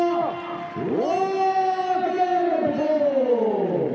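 A man's voice over the stadium loudspeakers drawing out a player's name at a substitution, in two long held notes, the second sliding down at its end.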